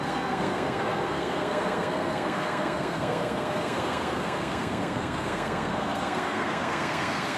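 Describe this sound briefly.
Budapest Tatra T5C5 tram car running along the track.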